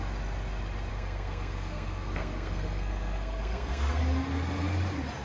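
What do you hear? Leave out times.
Garbage truck's diesel engine running steadily.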